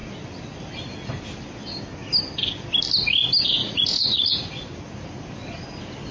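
A bird singing a quick run of high chirped notes, starting nearly two and a half seconds in and lasting about two and a half seconds, over faint background hiss.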